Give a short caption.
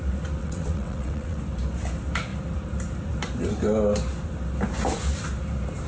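Scattered knocks and clicks of cookware and cupboards being handled in a kitchen, over a steady low hum.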